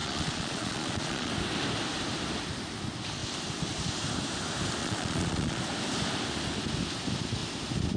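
Sea waves breaking and washing up a sandy shore, a steady surf wash, with wind buffeting the microphone in a low rumble that grows stronger near the end.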